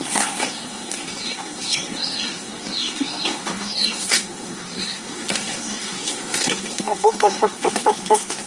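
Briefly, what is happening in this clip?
Chickens clucking in short runs of quick repeated notes, several times.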